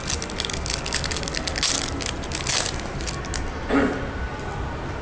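Foil wrapper of a WandaVision trading card pack crinkling as it is torn open by hand, with two sharp rips about one and a half seconds in and a second later, then a softer rustle as the stack of cards is drawn out of the pack.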